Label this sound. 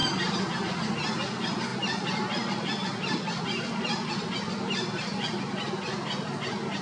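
animal calls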